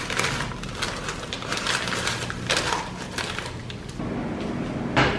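The paper liner of a cardboard bakery box crinkling and rustling in a string of short crackles as a hand lifts out a chocolate-covered donut. A single sharp tap about four and a half seconds in.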